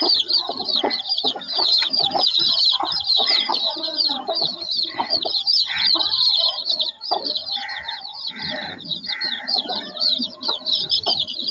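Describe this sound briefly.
A brood of young domestic chicks peeping without pause in rapid, high cheeps, with the mother hen clucking low at intervals.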